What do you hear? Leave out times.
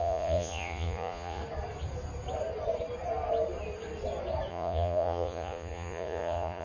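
A dove cooing repeatedly in low, rolling phrases, with small birds chirping now and then.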